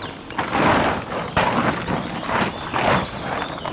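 Plastic tarp crinkling and rustling in irregular bursts as it is gathered up and folded by hand.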